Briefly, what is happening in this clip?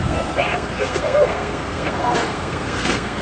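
Off-road Jeep engine running at low speed as it crawls over rough, rocky ground, with a few short knocks.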